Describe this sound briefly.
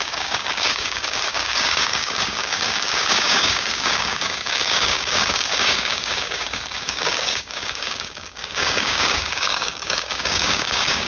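Thin paper wrapping rustling and crinkling as it is handled and pulled apart, with sharper crackles now and then.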